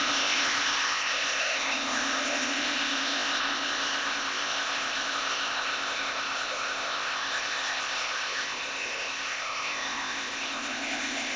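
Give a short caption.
Hot-air brush running steadily, blowing hot air through damp hair: an even rush of air over a steady motor hum.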